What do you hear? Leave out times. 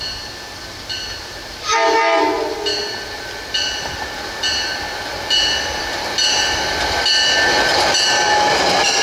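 SEPTA regional rail train approaching and passing.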